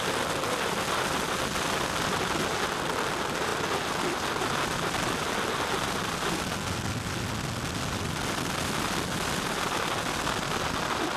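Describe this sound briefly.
Loud, continuous rush of wind over the microphone of a keychain camera mounted on a radio-controlled plane in flight, with the plane's electric motor and propeller mixed into the noise.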